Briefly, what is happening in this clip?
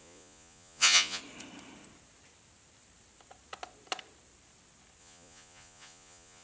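Handling of a small precision screwdriver, a tiny screw and an iPad glass digitizer panel.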